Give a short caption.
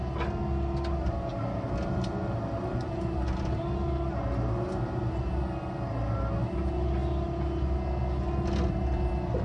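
Excavator running steadily while digging a ditch, its bucket crunching and cracking through soil.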